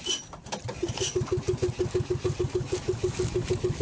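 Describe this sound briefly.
Small single-cylinder outrigger boat engine starting. It fires a few irregular times.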